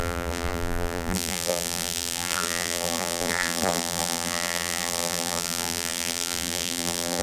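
Kitchen faucet running into the sink as hands are washed under it. The water comes on about one and a half seconds in and shuts off just before the end, with a few small clicks and knocks in the middle.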